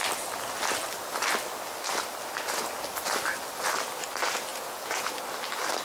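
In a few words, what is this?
footsteps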